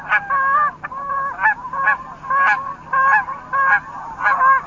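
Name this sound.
goose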